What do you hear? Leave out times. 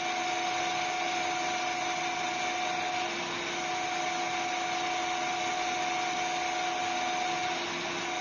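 Small CNC turret lathe running and machining a metal bar.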